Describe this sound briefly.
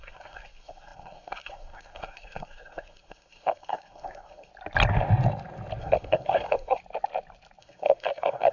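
Water sloshing and gurgling as heard through an underwater camera's housing, with scattered clicks and knocks and a few louder surges.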